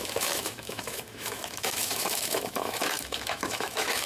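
Crinkling of a foil-wrapped Panini Prizm Choice trading-card pack as it is handled, in irregular sharp crackles.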